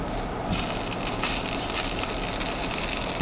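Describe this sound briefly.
Slice of bologna sizzling as it fries on the bare heat spreader of an Intel Celeron 1.8 GHz Willamette CPU running without a heatsink, the CPU hot enough to fry meat.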